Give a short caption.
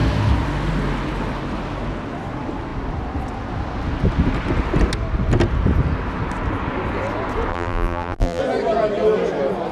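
Outdoor street noise, with a low rumble of traffic and wind on the phone's microphone.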